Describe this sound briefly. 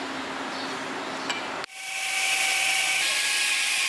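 Angle grinder grinding and cutting a spring-steel sword blade in a series of short takes, its motor whine shifting in pitch between them.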